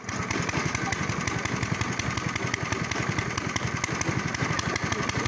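A small engine on a homemade dragon-shaped ride-on machine running steadily, with rapid, even firing pulses.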